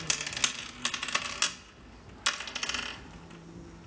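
Oware counters clicking one by one into the pits of a wooden oware board as a player sows them: a quick run of small clicks, then a second, shorter run about two and a half seconds in.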